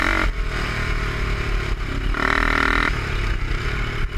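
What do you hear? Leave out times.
350 BSA single-cylinder four-stroke scrambler engine under racing throttle, its pitch rising and falling as the revs change. Heard from a helmet camera, with a steady rush of wind on the microphone and knocks and clatter from the bike over bumps.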